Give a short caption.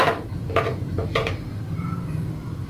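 A spatula scraping and knocking against the inside of a blender jar as batter is scraped out: a string of irregular short clicks and taps.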